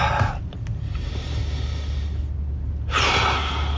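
A person's breath: a short, sharp breath right at the start and a longer one about three seconds in that fades away, over a faint low hum.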